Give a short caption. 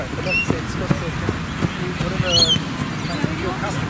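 Open-field ambience with birds chirping and calling throughout.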